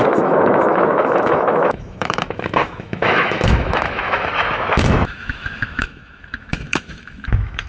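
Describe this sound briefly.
Military weapons fire.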